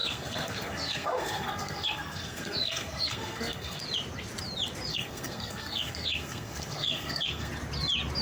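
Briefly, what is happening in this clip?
A small caged songbird chirping over and over: short, high notes that each drop in pitch, coming in quick runs.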